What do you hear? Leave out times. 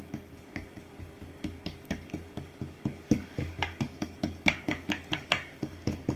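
Fingertips patting and pressing a ball of tortilla dough flat on a countertop.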